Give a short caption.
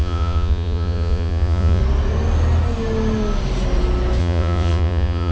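LGMG CMT96 off-highway dump truck reversing: its back-up alarm beeps at an even, steady rate over the running diesel engine.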